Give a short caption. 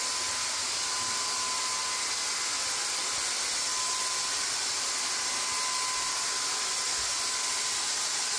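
Handheld electric paint sprayer running steadily as it sprays paint onto a ceiling: a continuous hiss of spray with a thin steady whine.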